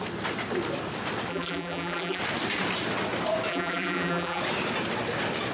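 A roomful of people sitting down on chairs: shuffling, chair creaks and many small knocks and clicks, with a brief low murmur of voices about halfway through.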